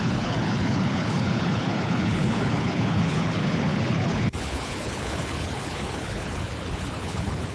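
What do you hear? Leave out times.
Muddy flash-flood torrent rushing down a slope: a loud, steady rush of water, deepest in the low end.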